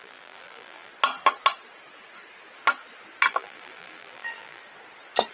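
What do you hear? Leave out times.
Light taps and clicks of utensils against dishes.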